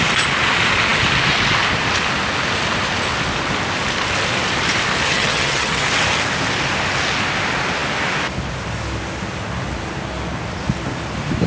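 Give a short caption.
Snowstorm street ambience: cars driving over a slushy road with a steady hiss of wet tyres, swelling as vehicles pass.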